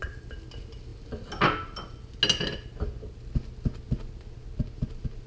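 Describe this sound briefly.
Nonstick skillet and nylon fork knocking and clinking as a French omelette is folded and the pan handle is tapped to roll it over: scattered sharp taps, some in quick runs.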